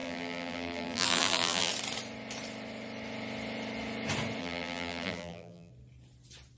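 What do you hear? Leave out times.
Hydraulic rag baler's power unit running with a steady hum.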